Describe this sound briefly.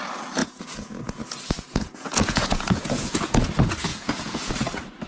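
Cardboard box being opened and its packing handled: cardboard flaps and papers rustling and scraping.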